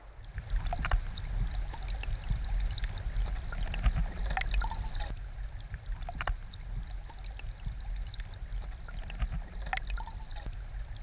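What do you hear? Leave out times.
River water flowing.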